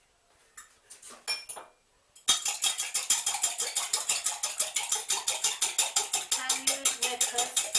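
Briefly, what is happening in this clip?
Eggs being beaten by hand in a jug.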